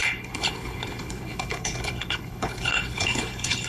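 Metal D5 pump-housing parts clicking and clinking as they are handled and set down on a table: a string of light clicks and knocks, the sharpest just after the start, with a brief metallic ring about three seconds in.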